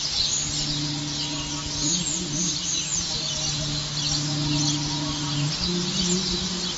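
Woodland songbirds chirping and singing throughout, over a steady low hum with a higher overtone that begins at the start and wavers in pitch twice.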